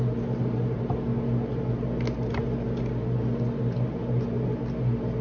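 Close-up chewing of a mouthful of fried chicken wing: wet, squishy mouth sounds with a few small clicks, over a steady low hum.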